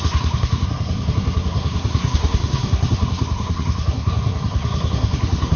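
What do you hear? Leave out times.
A small engine running steadily at idle, an even rapid chugging pulse.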